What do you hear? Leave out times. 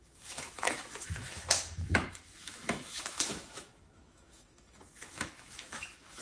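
Disposable nitrile exam gloves being pulled onto the hands: faint rustling and crinkling with a few sharp snaps.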